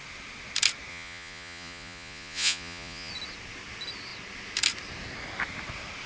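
Camera shutter firing three times, about two seconds apart, each a short sharp click over a faint steady background hiss.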